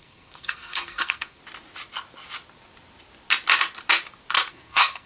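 Handling clicks from the plastic battery compartment of a Sony MZ-N707 MiniDisc Walkman as an AA battery is fitted: a few soft taps, then a run of about five sharp clicks in the last two seconds.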